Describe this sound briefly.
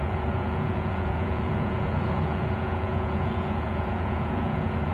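15 kg commercial front-loading washer-extractor running its high-speed extract spin: a steady motor hum and drum rumble with no break.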